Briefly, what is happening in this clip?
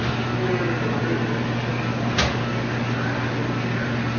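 A steady low machine hum with a higher overtone, with scattered knocks and clatters of plastic as clear product trays are set into a vending machine shelf.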